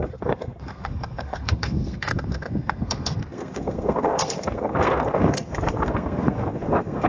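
Skateboard wheels rolling over concrete paving slabs, clacking over the joints in a fast, uneven run of knocks, over a low rumble of wind on the microphone.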